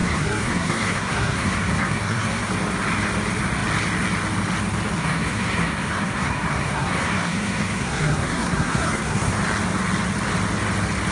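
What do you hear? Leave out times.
Navy Sea King helicopter running on the ground, a loud, steady engine drone with a constant low hum.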